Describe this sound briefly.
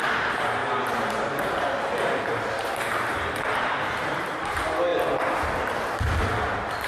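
Table tennis balls clicking off tables and bats in irregular rallies, from the match in front and from several other tables in play, with indistinct voices underneath.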